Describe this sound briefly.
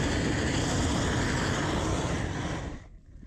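Propane gas torch burning with a loud, steady rush of noise, the kind used to heat Izogam bitumen roofing membrane as it is laid.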